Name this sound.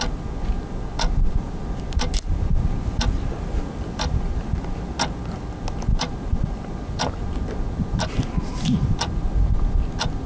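clock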